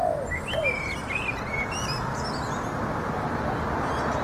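Small birds chirping in short calls during the first couple of seconds, over a steady low rumble from an approaching garbage truck's engine that slowly grows louder.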